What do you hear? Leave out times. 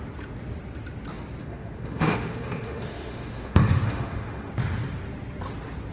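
Basketball repeatedly bouncing and hitting the hardwood floor, rim and return net as shots are taken and fed back by a shooting machine.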